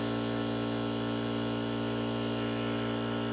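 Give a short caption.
Portable 4500 psi high-pressure PCP air compressor running steadily under load: a constant mechanical hum with a dense, unchanging set of tones as it fills an air gun's reservoir.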